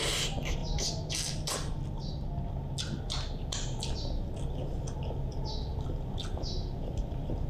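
Close mouth sounds of eating sauced seafood by hand: a steady string of short wet smacks, clicks and squeaky sucking sounds as he chews and licks sauce from his fingers.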